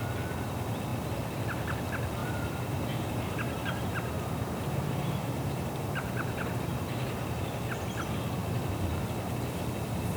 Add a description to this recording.
Sounds of the backyard on a spring day